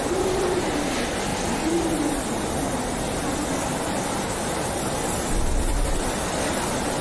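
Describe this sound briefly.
Blizzard wind blowing steadily.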